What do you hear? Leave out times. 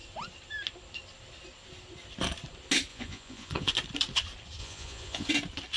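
Kittens wrestling and pouncing on a fabric-and-mesh playpen mat: scattered scrabbling, patting and light knocks of paws and bodies on the mat.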